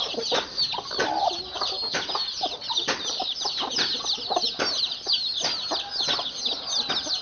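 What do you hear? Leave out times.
A flock of chickens: many chicks peeping in a continuous, rapid high-pitched chorus.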